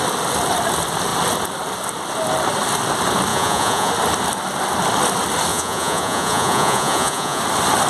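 Heavy monsoon rain pouring steadily onto a flooded street and its standing water, a loud, even hiss of rain.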